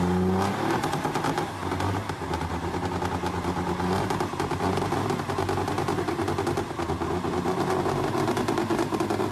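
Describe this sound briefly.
Straight-piped diesel engine of a Kenworth semi tractor revving up and held at high revs through a burnout.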